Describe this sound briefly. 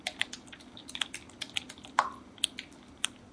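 Red silicone whisk beating eggs and sugar in a glass bowl.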